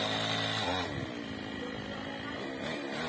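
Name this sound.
chainsaw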